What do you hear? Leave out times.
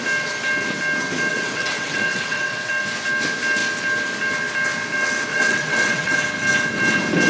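Freight train of covered hopper cars rolling past: wheels rumbling and clacking over rail joints.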